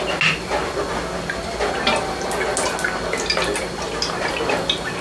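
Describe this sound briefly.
Olive oil poured from a bottle into a hot, empty wok.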